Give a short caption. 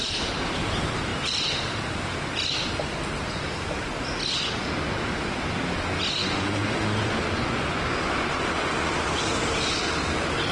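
Steady low rumble and wind noise as a freight train approaches from far down the line.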